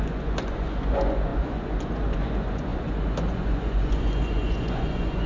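Computer keyboard keys pressed a few times, sparse short clicks while figures are typed in, over a steady low background hum.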